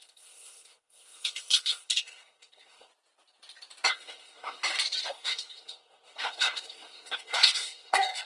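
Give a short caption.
Aerosol spray-paint can shaken hard.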